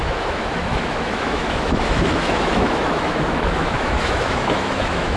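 Shallow river rapids rushing and splashing around a pack raft running through them, as a steady wash of whitewater noise.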